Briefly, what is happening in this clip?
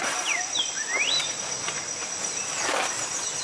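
Steady high-pitched insect chorus.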